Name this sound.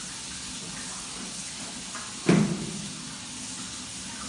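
dishes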